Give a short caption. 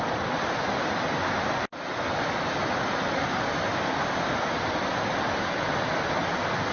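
Rain-swollen forest creek rushing and splashing steadily down a rocky cascade.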